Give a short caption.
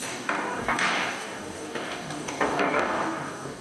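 Steel spanners clinking and clattering as they are set down one after another on a workbench: a series of sharp metallic knocks with short ringing.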